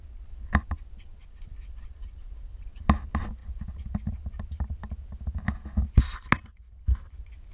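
Pembroke Welsh corgi puppies bumping and pawing at a close camera: a steady low rumble of handling and contact noise with scattered sharp knocks, the loudest about two-thirds of the way through.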